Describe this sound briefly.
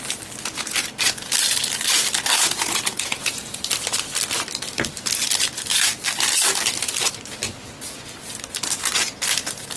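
Plastic trading-card pack wrappers crinkling and tearing as packs are opened by hand, in irregular crackling rustles.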